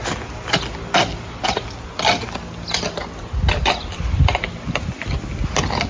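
Heavy draft horse's hooves striking a gravel driveway, a string of sharp crunching steps about two a second as it is led along.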